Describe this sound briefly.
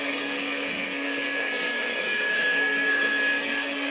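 Corded electric fogger sprayer running.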